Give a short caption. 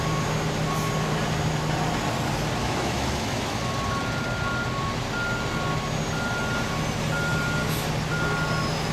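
Heavy diesel engines of paving-crew vehicles (dump truck and asphalt roller) running steadily.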